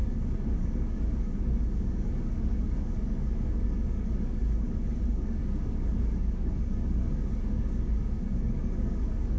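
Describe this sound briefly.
Steady low rumble of an off-road vehicle's engine, heard from inside the cab.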